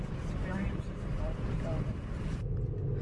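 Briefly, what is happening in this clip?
Inside a moving car's cabin: steady engine and tyre rumble with wind hiss as the car climbs a winding road.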